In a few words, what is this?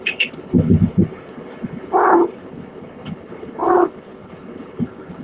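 cat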